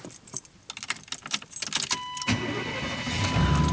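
Keys rattling, then about two seconds in a steady high warning tone sounds and a car engine starts. The engine runs with a low rumble that gets louder about a second later.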